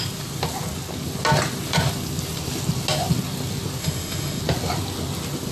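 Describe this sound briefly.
Water spinach being stir-fried in a nonstick wok with a wooden spatula, which knocks and scrapes against the pan at irregular intervals over a steady sizzle of frying.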